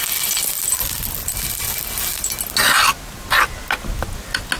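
Oil sizzling and crackling on a hot tawa as it is brushed across the griddle, cutting off about three seconds in. Then a few short clinks and scrapes of a metal spoon in a clay bowl of coriander chutney.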